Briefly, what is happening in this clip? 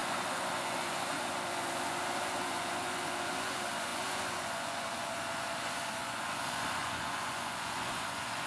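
New Holland T8.330 tractor's six-cylinder diesel engine running steadily under heavy load while pulling a multi-furrow reversible plough through the soil.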